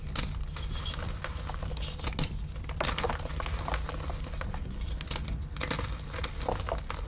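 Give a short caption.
Blocks of gym chalk crushed and crumbled by hand: a continuous dry crunching, with frequent sharp cracks as pieces break and crumbs fall into the powder.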